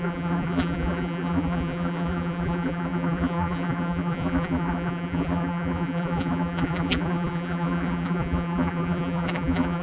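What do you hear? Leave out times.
Steady rushing outdoor background noise, with faint scattered ticks from a hook pick working the pins of an old Yale padlock.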